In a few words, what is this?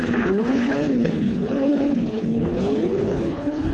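motorcycle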